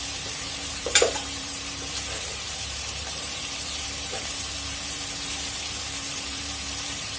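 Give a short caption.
Steady sizzling from food frying in a pressure cooker on a gas stove, under a faint steady hum.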